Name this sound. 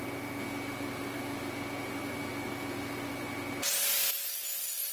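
angle grinder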